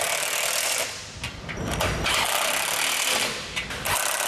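Power tool running the nuts down onto a trailer brake actuator's mounting bolts, in three bursts of a second or more each.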